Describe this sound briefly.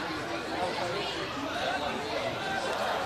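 Many voices talking over one another in indistinct chatter, echoing in a large indoor hall.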